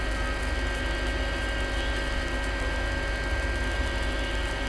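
Steady low electrical hum with a few faint, steady high tones over a light hiss, unchanging throughout.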